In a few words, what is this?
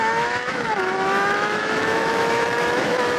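motorcycle engine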